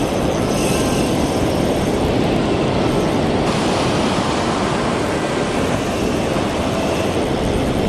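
Ocean surf washing up the beach and foaming around the feet: a steady, loud rushing noise.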